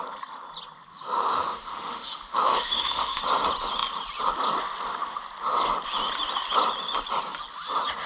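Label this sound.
fishing reel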